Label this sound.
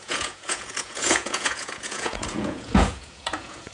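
frying food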